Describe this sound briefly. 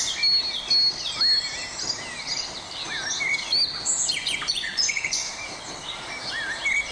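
Several birds chirping and singing, with a rapid high trill that comes and goes.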